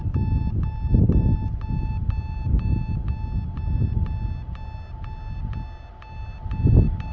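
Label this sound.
level crossing alarm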